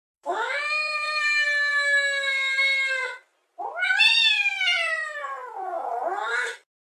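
Domestic cat yowling: two long, drawn-out calls, the first held fairly level for about three seconds, the second rising, falling and then swooping back up at its end.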